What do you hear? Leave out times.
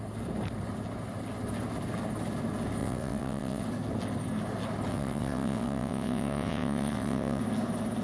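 Heavy-lift helicopter hovering with a load hanging on a long line.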